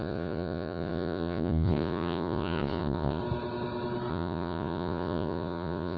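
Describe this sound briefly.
A steady hum made of many even, unchanging tones, with a few short sharp knocks over it.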